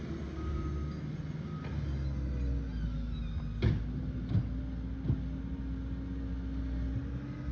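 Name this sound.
skid steer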